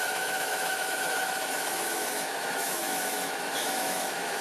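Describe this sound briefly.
A few light knocks.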